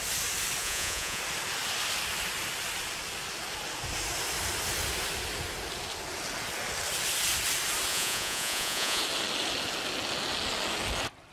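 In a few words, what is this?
hot rock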